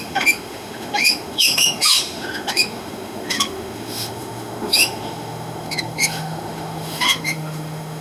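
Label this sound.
lorikeet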